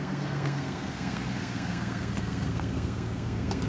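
A pickup truck's engine running at low speed close by, a steady low hum that grows slightly louder as it approaches.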